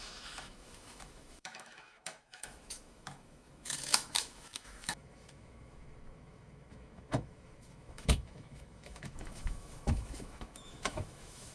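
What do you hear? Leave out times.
Hard plastic bag dispenser handled and set down with light knocks and clicks, and double-sided tape pulled off its roll with its backing peeled away in noisy tearing stretches.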